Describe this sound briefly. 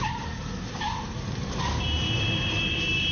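Medu vadas (minapa garelu) sizzling steadily in a large kadai of hot oil, over street traffic noise.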